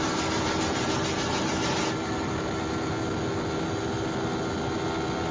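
Yamaha R15 V3 motorcycle riding at steady speed: an even engine drone under wind and road noise. The hiss eases a little about two seconds in.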